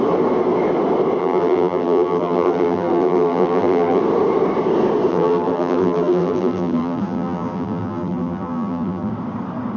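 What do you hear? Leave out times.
Elizabeth line Class 345 electric train running past below, a steady rumble of wheels on rail with a faint motor whine.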